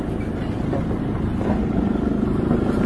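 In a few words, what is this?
vehicle engine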